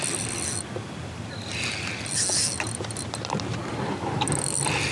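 Fishing reel being cranked in a few short spells, a light mechanical whirring, with a cluster of quick clicks about three seconds in.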